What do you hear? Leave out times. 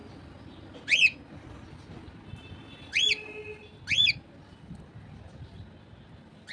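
Cockatiels giving four short, shrill calls.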